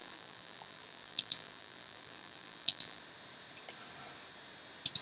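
Computer mouse clicking: four short click pairs, spaced a second or more apart, in near silence.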